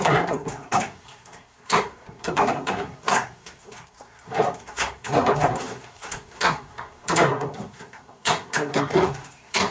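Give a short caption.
Thin sheet-metal car body panels of a cut-down Toyota Tercel knocking and rattling under hand work as trim is fitted onto the cut edge.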